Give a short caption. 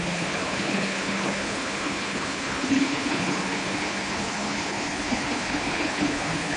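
Comac ride-on scrubber drier running as it scrubs and vacuums a stone platform floor: a steady motor hum over a wash of suction noise, its low tone wavering slightly in pitch.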